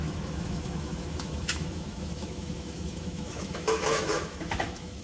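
Water boiling in a wok beneath a pan of glutinous rice set to steam, a steady low rumble. A few light taps come about four seconds in.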